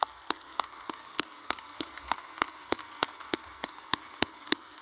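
Audience applauding, with one person's claps close to the microphone standing out sharply and evenly, about three a second.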